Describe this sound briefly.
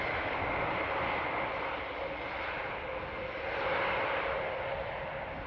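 Airbus A400M's four Europrop TP400 turboprop engines running at taxi power.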